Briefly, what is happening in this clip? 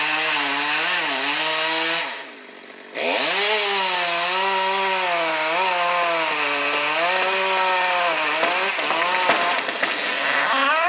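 A chainsaw runs at high revs while cutting into a tree trunk, its engine pitch dipping and climbing again and again as the chain bites into the wood.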